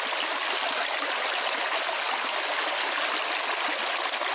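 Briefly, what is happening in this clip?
Shallow mountain river babbling and splashing over rocks close by: a steady, even rush of water.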